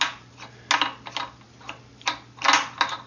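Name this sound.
camshaft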